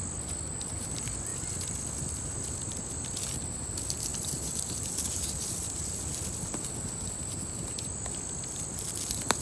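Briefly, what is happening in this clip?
Dry wheat heads crackling and rustling as they are crushed and rubbed between the hands to free the grain from the husks.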